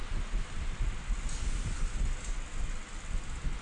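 Uneven low rumble on the microphone, like wind or breath buffeting it, with no speech.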